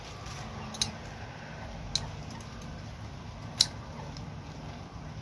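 Scissors snipping through mustard green stems: three sharp cuts, well over a second apart.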